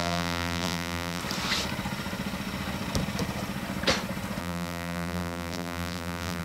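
Small outboard motor running steadily at low speed, faint, with a few light clicks over it.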